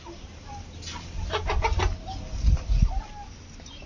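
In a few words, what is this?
chicken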